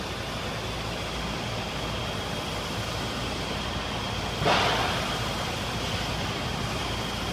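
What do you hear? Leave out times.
Pressure washer spraying a painted concrete-block wall: a steady hiss of the jet over a low, even hum.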